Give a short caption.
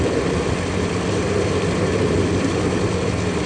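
Steady low mechanical hum, like an engine running at idle, with a constant low tone under it.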